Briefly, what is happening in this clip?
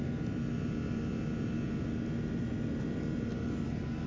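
Cabin noise of a jet airliner in flight, heard from inside by a window seat: a steady engine and airflow rush with a low hum and a few faint steady whining tones above it.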